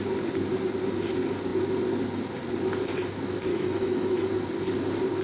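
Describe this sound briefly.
Paper tape and rolled newspaper crinkling faintly as they are handled and wrapped, with a few small clicks and crackles scattered through, over a steady low hum.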